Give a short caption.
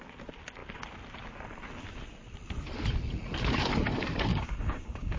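Mountain bike rolling down a rocky singletrack: tyres crunching over rock and the bike rattling in quick clicks, with wind rumbling on the camera microphone. It grows steadily louder as the bike picks up speed.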